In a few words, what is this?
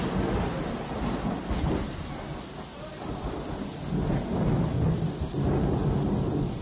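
thunderstorm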